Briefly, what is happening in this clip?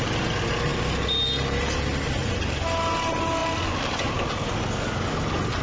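Auto rickshaw engine running with road and traffic noise, heard from inside the moving rickshaw.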